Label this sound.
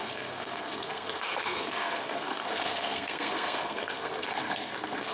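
cooking pot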